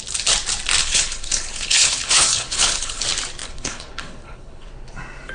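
Plastic wrapping on a pack of trading cards crinkling and tearing as it is ripped open, busy for about four seconds and then dying away. Near the end come a few short, faint tones at stepping pitches.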